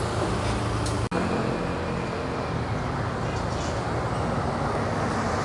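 Steady street traffic noise, with a brief cut-out a little over a second in.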